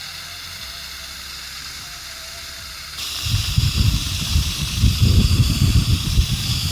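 Hose-end watering wand spraying a soft shower of water onto wood-chip mulch: a steady hiss that grows louder about three seconds in, joined by an uneven low rumble.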